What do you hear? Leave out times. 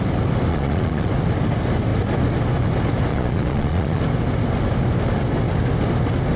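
Outdoor air-conditioning condenser unit running: a steady, loud, low hum of the condenser fan and compressor.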